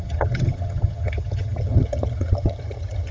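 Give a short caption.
Underwater noise picked up by a camera mounted on a diver's speargun: many scattered clicks and knocks of the gear being handled.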